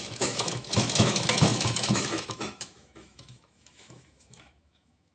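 Sewing machine stitching piping along a blouse neckline: a fast run of needle strokes for about three seconds, then a few slower, fainter stitches before it stops near the end.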